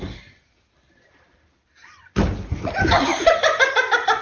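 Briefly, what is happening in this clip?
Laughter in two long, pulsing bouts, with a baby among those laughing.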